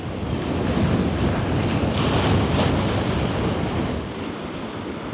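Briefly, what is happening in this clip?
Sea waves washing onto the shore, with wind buffeting the microphone.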